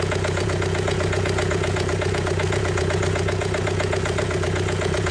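Renault 1.5 dCi four-cylinder diesel engine idling steadily with an even diesel clatter. It is running for an injector return-flow test in which its injectors show high leak-back, the sign of worn injectors.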